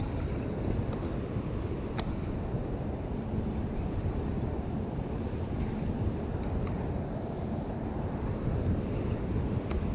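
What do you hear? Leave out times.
Steady wind buffeting the microphone over the rush of turbulent river water below a dam's open spillway gates, with a few light clicks now and then.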